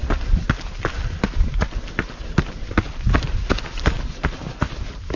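Running footsteps of a trail runner on a dirt and rock mountain trail: a quick, even stride of about three footfalls a second. The footfalls thin out near the end as the runner slows.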